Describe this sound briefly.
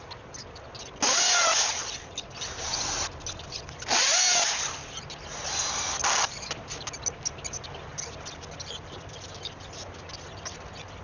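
Cordless drill running in the timber frame in four pairs of bursts.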